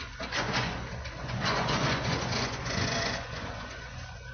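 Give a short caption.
Komatsu mini excavator's engine running under a steady high whine while its steel bucket scrapes into and scoops a pile of broken asphalt chunks, the pieces clattering and grinding.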